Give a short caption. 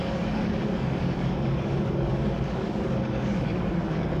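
A motor running steadily in a low, even hum.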